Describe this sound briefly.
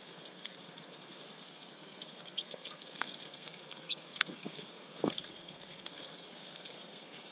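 Water trickling steadily over a small rock waterfall into a shallow pond.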